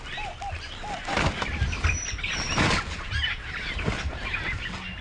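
Outdoor birdsong: a quick series of short, arching call notes at the start, then scattered high chirps and a brief whistle. Three sharp knocks or rustles, the loudest sounds, come at about one and a half, three and four seconds in.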